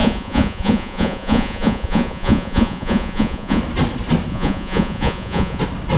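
Adams O2 class 0-4-4 tank steam locomotive working past with its train, its exhaust beating evenly at about three chuffs a second with a hiss of steam. In the second half the beats grow weaker under the rumble and clatter of the carriages rolling by.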